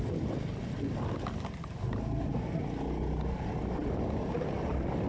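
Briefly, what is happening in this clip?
Motor scooter engine running while riding over a rough, rutted dirt road, with scattered knocks and rattles from the bumps.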